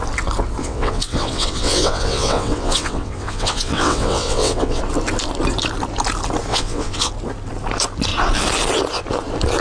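A person biting into and chewing crisp food right at a clip-on microphone: a close, continuous run of sharp crunches, crackles and wet mouth sounds.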